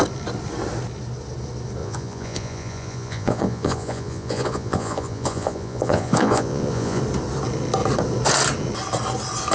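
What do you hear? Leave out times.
Small utensils clicking and tapping against tiny clear plastic moulds and a toy pan.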